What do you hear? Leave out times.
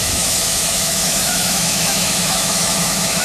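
Diesel freight locomotives idling with a steady drone.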